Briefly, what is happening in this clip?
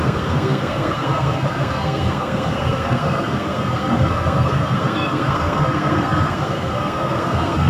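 Steady background room noise: an even low hum with hiss, unchanging throughout, with no distinct strokes or knocks standing out.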